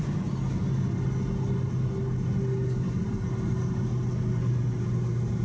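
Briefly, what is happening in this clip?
Car cruising at motorway speed: a steady low engine drone over tyre and road noise, heard from inside a car.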